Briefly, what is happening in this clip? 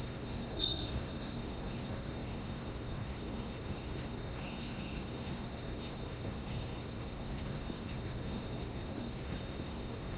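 Steady, high-pitched night chorus of insects in tropical forest.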